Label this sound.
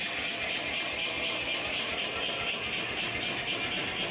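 power hammer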